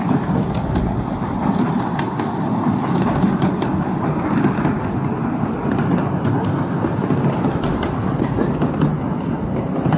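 Miniature ride-on train running along its small-gauge track, a steady rolling rumble with scattered light clicks.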